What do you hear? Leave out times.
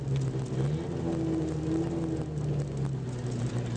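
Car engine heard from inside the cabin while driving.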